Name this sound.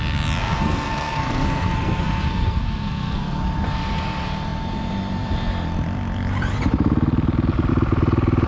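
motorcycle engine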